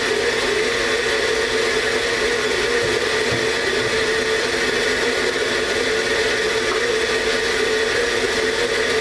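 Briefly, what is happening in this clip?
Bandsaw running, its blade cutting a 3/4-inch wooden board.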